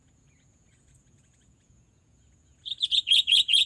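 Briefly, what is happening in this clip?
Bird calls used to lure sooty-headed bulbuls.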